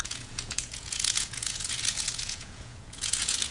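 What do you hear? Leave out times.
Close-miked ASMR wet-finger sounds: wet fingers worked together near the microphone, giving a rapid stream of sticky, wet clicks.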